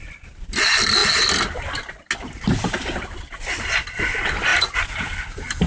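Heavy conventional fishing reel and bent rod worked under the load of a big fish, a rasping burst about a second in followed by scraping and rubbing with many short ticks.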